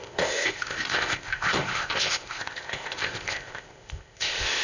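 Metal DIN rails and plastic mounting parts clicking and knocking as they are fitted against a wooden panel, then, about four seconds in, a cordless drill starts up and runs steadily, driving in a screw.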